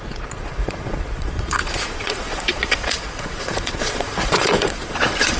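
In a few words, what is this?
clicks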